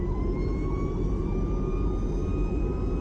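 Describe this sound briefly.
Fire truck siren winding up.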